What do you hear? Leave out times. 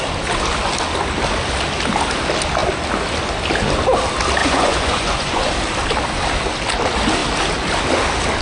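Packraft paddling: a kayak-style paddle dipping and splashing in the water, with a stream of small drips and splashes, over a steady low rumble.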